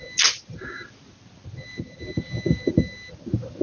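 A pause in a man's speech: one short, sharp breath noise about half a second in. Then faint soft clicks and a thin, steady high whine that comes and goes.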